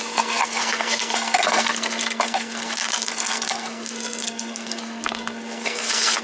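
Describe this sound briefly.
Packaging being handled during an unboxing: a cardboard box opened, a plastic bag rustling and crinkling as it is pulled off, and polystyrene packing moved, with many scattered clicks and knocks.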